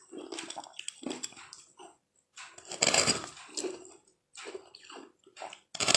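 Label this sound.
ice crunching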